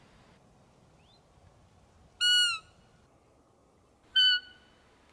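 Two short, high, whistling squeaks blown on a handheld roe deer call, imitating a doe's fiep to lure a buck in the rut: the first about two seconds in and falling slightly at its end, the second near the end.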